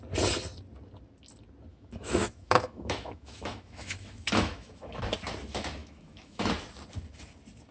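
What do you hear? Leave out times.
Eating sounds from a bowl of instant noodles: irregular clicks and taps of chopsticks against a plastic tub, mixed with short slurping and mouth noises, a dozen or so scattered through the stretch.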